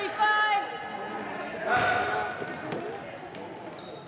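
A basketball being dribbled on a hardwood gym floor during a game. Spectators' shouts and drawn-out calls echo through the gym just after the start and again about two seconds in, and these are the loudest sounds.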